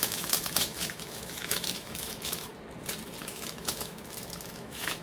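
Plastic packaging crinkling and rustling as it is handled, in irregular crackles.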